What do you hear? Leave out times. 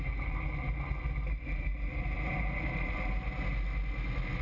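Caterham Seven sports car engine driven hard on track, its note rising and falling several times through the gears, under a constant rush of wind noise on the open-cockpit microphone.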